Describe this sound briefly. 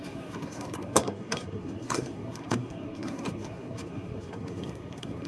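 Scattered light clicks and clinks of small screws, a tool and plastic parts as the upper burr holder of a Saeco coffee grinder is unscrewed and lifted out.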